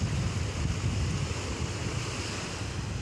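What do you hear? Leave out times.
Small sea waves washing up a sandy beach.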